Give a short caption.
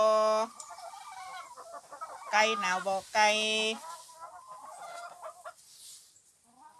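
A flock of hens clucking softly on and off, with short wavering calls, between a woman's spoken words.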